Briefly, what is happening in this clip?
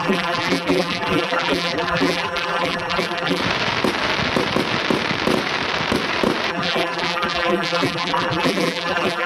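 Aerial fireworks bursting in a continuous barrage.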